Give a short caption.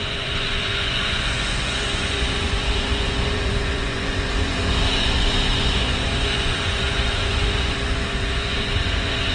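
Sea-Doo Spark jet ski running at speed over open water: its three-cylinder Rotax engine holds a steady tone over the rush of water and wind buffeting the microphone.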